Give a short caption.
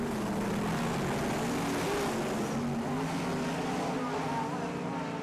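A pack of winged speedway Modified race cars running together on a dirt oval. Several engines overlap, their pitch rising and falling as they work through the turn and onto the straight.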